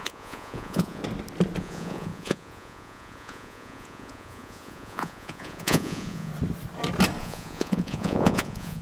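Clicks and knocks of a car's seat controls and interior trim being handled, coming in clusters, with a low hum underneath at times.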